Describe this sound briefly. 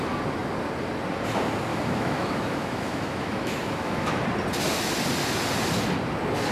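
Factory-floor noise of a truck assembly line.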